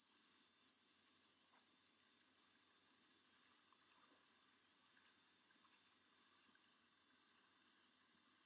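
A bird gives a quick, steady run of short, high-pitched chirps, about four or five a second. The chirps stop for about a second part way through, then start again.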